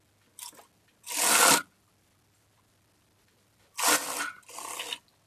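Cloth being handled: three short rustles of fabric, the loudest about one and a half seconds in and another about four seconds in, with a fainter one just after it.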